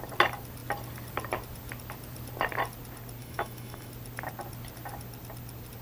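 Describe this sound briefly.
Scattered light clicks and taps as eggs are moved around in a frying pan, a dozen or so irregular knocks over a steady low hum.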